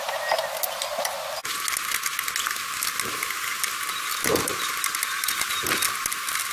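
Screwdriver backing out the small screws of an outlet cover and a light switch: faint scattered small clicks and taps over a steady hiss.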